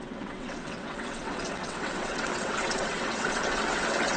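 Milk poured into a deep fryer of hot oil, the oil sizzling and bubbling up with a hissing rush that grows steadily louder.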